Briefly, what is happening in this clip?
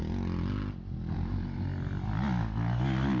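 Motocross bike engines revving hard, the pitch repeatedly climbing and dropping with throttle and gear changes.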